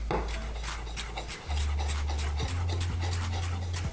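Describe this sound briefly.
Chef's knife dicing cucumber on a wooden cutting board.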